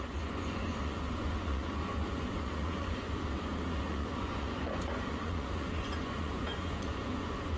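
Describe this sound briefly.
Steady low hum of restaurant room noise, with a few scattered clinks of dishes and cutlery.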